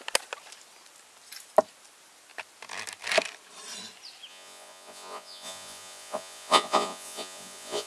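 Hands handling white beech mushrooms at a wooden board: a few sharp taps and knocks with short rustles as they are lifted from a bowl and set down, and a clay pot lid knocked near the end. Faint steady insect buzzing underneath.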